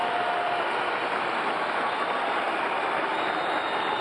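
Large crowd cheering and shouting in a steady, dense wall of noise, with a few long held high tones rising above it.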